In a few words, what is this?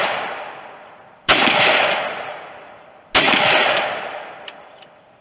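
shotgun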